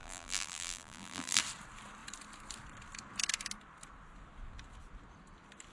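Small clicks, scrapes and rustles of hands working electrical wire with a hand tool, with a quick run of clicks about three seconds in.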